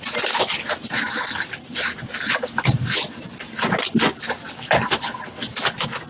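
Stack of trading cards being flipped through by hand: quick, irregular rustles and flicks of card stock sliding off the pile.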